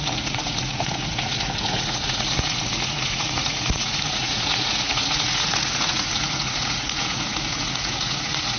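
Pieces of milkfish sizzling steadily in hot oil in a pan with sautéed onion, garlic and ginger, with a faint knock about three and a half seconds in.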